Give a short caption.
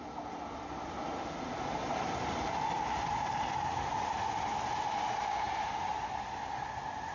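JR Kyushu 883 series 'Sonic' limited-express electric train passing through the station.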